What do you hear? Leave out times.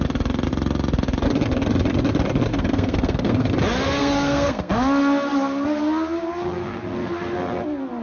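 Drag-racing motorcycle engines at full throttle, loud, with the engine pitch climbing steeply as the bikes accelerate away and dropping off in between. The sound breaks off abruptly a few times.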